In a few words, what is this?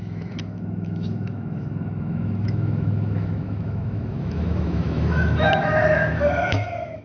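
rooster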